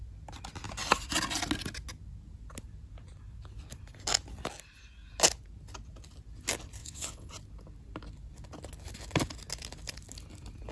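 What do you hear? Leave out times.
Paper and cardboard packaging being handled: rustling, tearing and scratching with scattered sharp clicks and taps.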